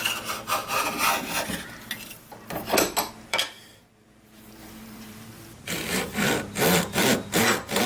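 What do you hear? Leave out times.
Japanese pull saw cutting wood by hand in long runs of quick, even rasping strokes, with brief pauses. Shorter, irregular scraping strokes of a hand tool on the wood come first.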